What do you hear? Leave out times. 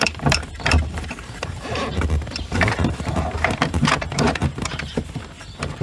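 Hands working in the open glovebox recess while a dash camera's USB cable is routed: irregular plastic clicks, knocks and rustling.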